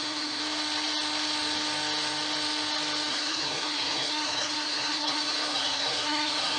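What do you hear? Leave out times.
Small electric mini lathe running at a steady speed with a constant motor hum. A coarse sandpaper block is held against the spinning wooden dowel, adding a continuous rasping hiss as it rough-shapes the float body.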